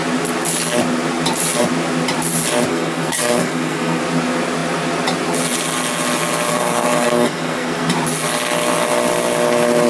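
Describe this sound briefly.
High-voltage arc from a microwave oven transformer, buzzing and hissing as it is drawn off the terminal with a grounded stick. It swells and drops out in stretches over a steady transformer hum.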